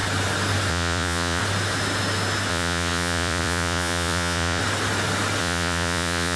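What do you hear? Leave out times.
Heidelberg Speedmaster SM74 five-colour sheetfed offset press started from its control panel. A click and a rising whine as the drive spins up lead into a steady running hum.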